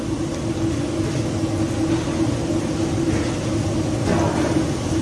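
Steady rushing rumble of a commercial gas burner flame under an iron kadai in which dried red chilies fry in oil, with a short louder noise about four seconds in.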